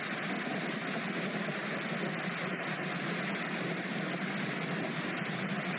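Steady road and tyre noise of a car driving on a wet road in the rain, heard from inside the car.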